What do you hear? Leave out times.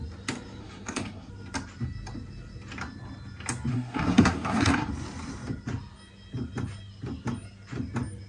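HP Ink Tank 319 inkjet printer running its print-head cleaning cycle: quiet scattered mechanical clicks and short motor whirs from the carriage and ink pump.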